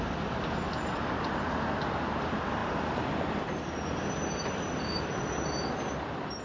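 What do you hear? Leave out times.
Heavy diesel trucks driving past, their engines running loud and rising and falling in pitch as they pull along, over general traffic noise.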